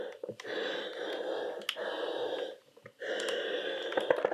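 A steam iron pushed back and forth over a knit T-shirt on an ironing board: two long rubbing swishes of about two seconds each, with a short pause between them and a few small clicks.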